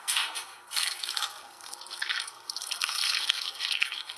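Gravy being poured from a container over chicken leg quarters in a baking pan: an uneven stream of liquid pouring and splashing.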